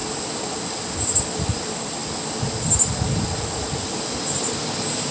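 Insects trilling in one steady high, thin note, growing louder for a moment a few times, with soft low thumps about a second and a half and two and a half seconds in.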